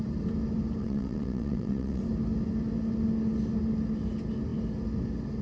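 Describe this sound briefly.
Airliner cabin noise on the ground.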